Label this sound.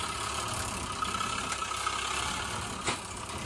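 tractor engine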